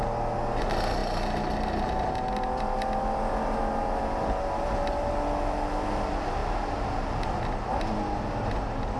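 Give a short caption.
Race car engine heard from inside the stripped, roll-caged cabin, running hard under full throttle. Its pitch climbs.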